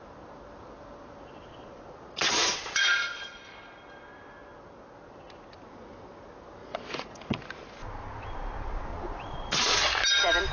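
Gunpower Texan .50-calibre big-bore air rifle firing with a loud crack and a short metallic ringing, then a second sharp crack about half a second later. A few light clicks follow, and another loud shot with ringing comes near the end.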